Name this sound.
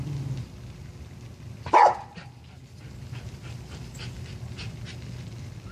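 dog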